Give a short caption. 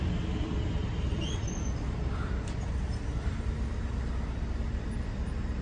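DB Regio Class 440 electric multiple unit at the platform, a steady low rumble and hum with no sharp sounds.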